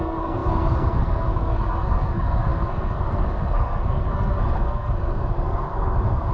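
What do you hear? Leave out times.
Electric bike motor running with a steady multi-tone whine that drifts slowly in pitch, under heavy wind rumble on the microphone while riding.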